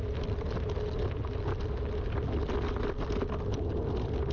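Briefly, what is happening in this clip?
Steady rush of wind on the microphone mixed with the rolling tyre noise of a mountain bike descending at speed.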